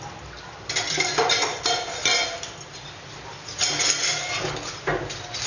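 Dishes and cutlery clinking and clattering as they are handled at a kitchen sink, in two spells of a second or two each, starting about half a second in.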